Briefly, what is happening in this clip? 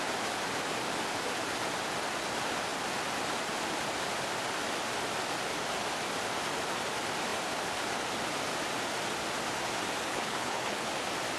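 The Sarca, a fast alpine river, rushing over boulders in whitewater: a steady, unbroken rush of water.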